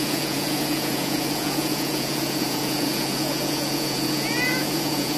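Electric mixer grinder running steadily, its motor giving an even hum with a steady high tone as a small jar is held down on top.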